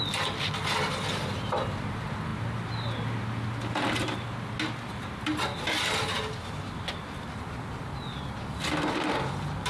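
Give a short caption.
Outdoor background.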